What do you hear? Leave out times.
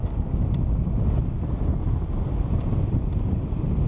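Loud, steady wind buffeting the microphone, with a few faint brief ticks.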